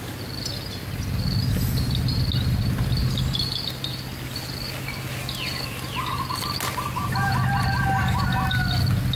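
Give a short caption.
Birds calling: short rapid trilled calls come several times over faint high chirps. Under them a low rumble comes and goes.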